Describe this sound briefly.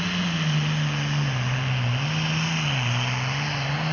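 International super farm pulling tractor's turbocharged diesel engine running flat out under load while dragging a weight-transfer sled.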